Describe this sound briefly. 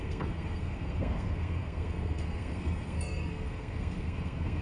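Cab noise of a VIRM double-deck electric train running along the line: a steady low rumble and hum with a few faint clicks.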